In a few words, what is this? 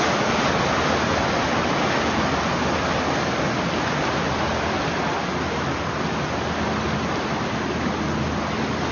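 water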